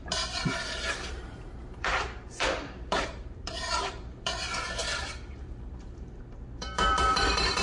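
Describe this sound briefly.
Metal spoon stirring thick curry in a metal pot, a run of scraping, sloshing strokes against the pot.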